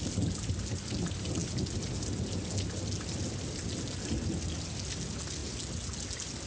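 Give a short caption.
Thunderstorm.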